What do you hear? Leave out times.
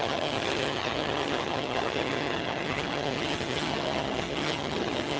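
Freight train cars rumbling past, their wheels clacking over the rail joints.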